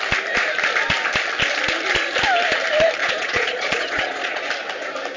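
Audience applauding, clapping together to a steady beat of about four claps a second that stops about three and a half seconds in, with a few voices calling out over it.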